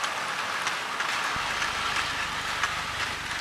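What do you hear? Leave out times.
Battery-powered toy train running on its track: a steady whir with scattered light clicks.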